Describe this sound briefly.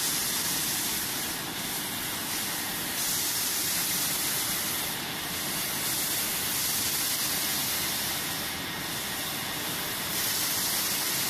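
Sidel SBO 10 rotary stretch blow-moulding machine running at production speed.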